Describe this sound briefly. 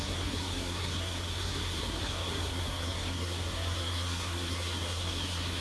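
1929 biplane's radial engine and propeller running steadily in flight, heard from the open cockpit over the rush of wind: a loud, even, deep drone with a steady high whine above it.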